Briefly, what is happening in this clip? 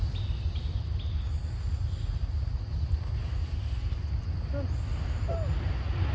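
Forest ambience: insects drone steadily at a high pitch.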